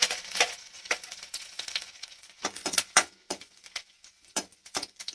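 Chopped garlic hitting hot mustard oil in a kadhai, bursting into a loud sizzle at once that settles to a softer sizzle after a second or two. Sharp clicks and scrapes of a spatula against the pan run throughout as the garlic is stirred.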